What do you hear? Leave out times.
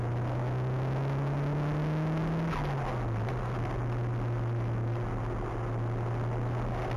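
Nissan Silvia S13's engine under way on a race track, heard loud from inside the cabin.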